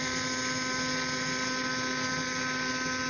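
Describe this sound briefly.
Pulsed MIG welding arc on thick aluminium, from a Stahlwerk MIG 270 Puls Pro pulse program at about 200 A: a steady buzzing tone over a hiss.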